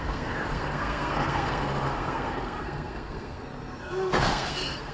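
Steady road and engine noise heard from inside a moving car, then a single sharp, loud crash about four seconds in as a truck hits a bus just ahead.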